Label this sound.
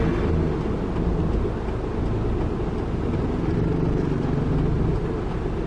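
truck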